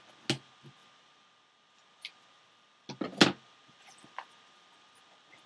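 Gloved hands handling a small cardboard box on a table: scattered knocks and taps, the loudest about three seconds in.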